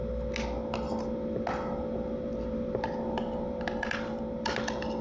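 Scattered light clicks and scratches of a plastic industrial plug being fitted together by hand and a small screwdriver working one of its screws, a cluster of quick clicks about four seconds in. A steady hum lies underneath.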